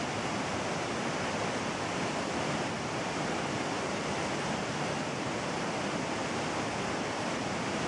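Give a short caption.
Whitewater of a fast mountain river rushing over rocks: a loud, steady, unbroken rushing noise.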